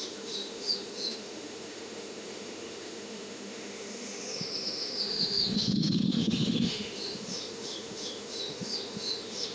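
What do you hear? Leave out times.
Songbirds singing: quick series of high repeated notes, two of them running down into a falling flourish.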